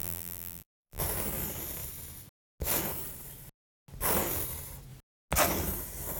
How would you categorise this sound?
Sound effects > Objects / House appliances